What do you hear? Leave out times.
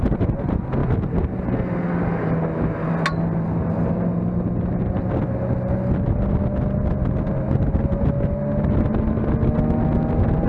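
Mazda MX-5 engine driven hard, with heavy wind noise on the microphone.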